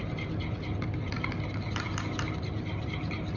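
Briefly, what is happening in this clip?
Metal spoon stirring Greek yogurt and mint jelly in a small ceramic bowl, with light irregular clinks and scrapes of the spoon against the bowl, over a steady low background hum.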